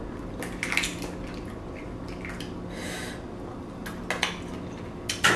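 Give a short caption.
Close-miked mukbang eating sounds: seafood shells cracking and being pulled apart, with wet, saucy squishes and chewing, in scattered short bursts.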